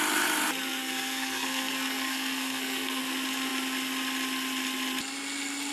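Electric mixer-grinder with a stainless steel jar running at full speed: a steady motor whine, its pitch dipping slightly about half a second in and rising a little again near the end.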